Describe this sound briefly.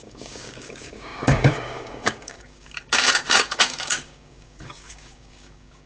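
Camera gear being handled as an extension tube and macro lens are fitted to the camera's bayonet mount.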